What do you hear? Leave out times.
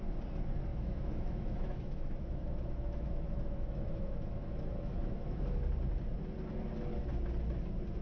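Scania city bus under way, heard from the driver's seat: a steady low engine and road rumble with faint tones that drift slightly up and down in pitch.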